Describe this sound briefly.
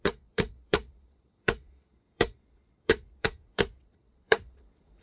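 Dry wooden branches knocked as rhythm sticks, playing a repeating '1-2, tak tak tak' beat: two spaced knocks.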